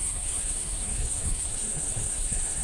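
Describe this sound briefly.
A steady, high-pitched drone of insects such as crickets.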